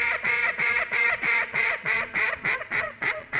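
Duck call blown in a hunting-style hail call: a long run of loud, rapid quacks that come shorter and faster toward the end. Louder and longer than any real duck can call, it is meant to catch the attention of ducks flying by hundreds of yards away.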